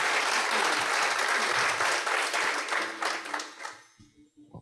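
Audience applauding, the clapping dying away to nothing about four seconds in.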